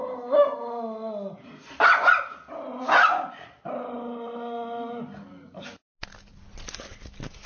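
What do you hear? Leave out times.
A golden retriever puppy gives about five drawn-out, pitched howl-like calls. The puppy's calls give way to a run of sharp clicks as a cat chews its food.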